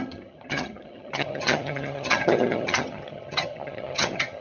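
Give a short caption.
An old rusty flywheel-driven wood chipper with toothed feed rollers, chopping sticks into chips.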